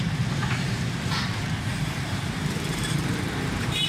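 Steady low rumble of road traffic, with a brief high beep near the end.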